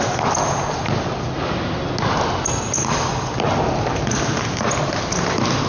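Basketballs bouncing on an indoor court during play, irregular thuds with short high squeaks in between.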